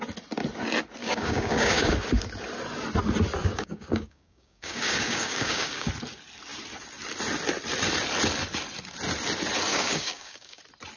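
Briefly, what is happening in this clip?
Paper and cardboard handling as a cardboard mailer box is unsealed and opened: a sticker seal peeled off, the lid lifted and tissue paper rustled. It comes in irregular bursts of rustling and tearing, with a few short silent gaps.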